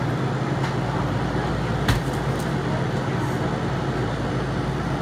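Steady low machine hum over a haze of background noise, with one light click about one and a half seconds in.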